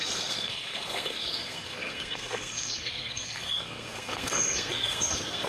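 Several songbirds singing with short high chirps, whistles and trills, over footsteps swishing through leafy undergrowth.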